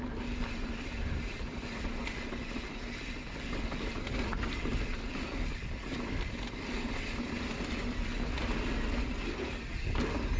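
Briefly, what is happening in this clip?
Mountain bike descending a dirt forest trail.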